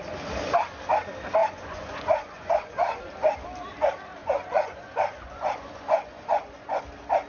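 A dock-diving dog barking in a fast, regular series, about two to three short barks a second, starting about half a second in.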